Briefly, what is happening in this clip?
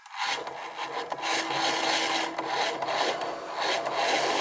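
Rasping, rubbing scrapes: two short loud scrapes.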